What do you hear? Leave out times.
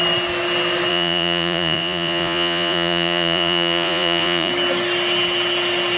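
Electric random orbital sander with a dust-extraction hose running steadily against a sailboat's painted hull, sanding off the bottom paint.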